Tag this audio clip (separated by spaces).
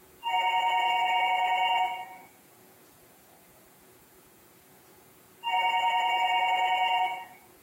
phone Ring telephone